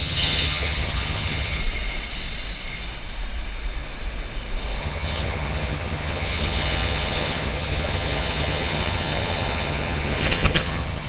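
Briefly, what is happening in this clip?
Wind buffeting the microphone of a wearable camera, with the steady hiss and splash of a wakeboard cutting across lake water.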